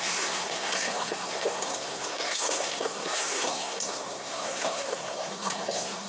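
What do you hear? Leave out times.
Steam iron sliding over cloth on a padded ironing board, with the garment rustling as it is handled and a few sharp clicks and knocks as the iron is set down and picked up. A steady low hum runs underneath.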